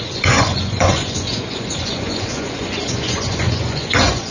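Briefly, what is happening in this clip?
Metal ladle clinking against a pot and a ceramic bowl as rice porridge is ladled out.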